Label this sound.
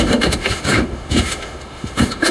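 footsteps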